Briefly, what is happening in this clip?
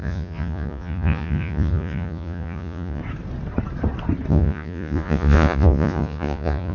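Hoofbeats of a galloping steeplechase horse on turf, heard from the saddle, with wind rumbling on the microphone.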